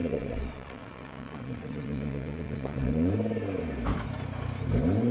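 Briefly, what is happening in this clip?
Car engine revved in three quick blips, each climbing and falling in pitch.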